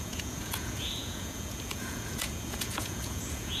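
Knife blade scraping and nicking at a small wet chunk of pine fatwood: a few faint scrapes and short sharp clicks, the loudest about two and a half seconds in.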